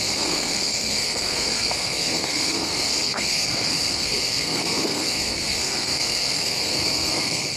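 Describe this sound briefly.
A chorus of cicadas in the pine trees: a steady, dense, high-pitched buzz that does not let up.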